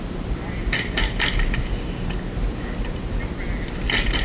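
Airsoft guns firing: scattered sharp clicks and snaps, a few about a second in and a quick cluster near the end, over a low wind rumble on the microphone.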